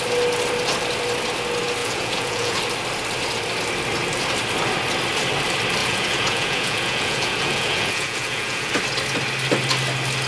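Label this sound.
background noise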